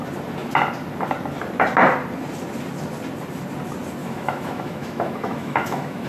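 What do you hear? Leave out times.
Raw chicken drumsticks being turned over by hand on a serving platter: scattered light knocks and clatters against the plate.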